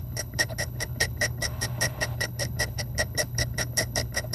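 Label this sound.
craft knife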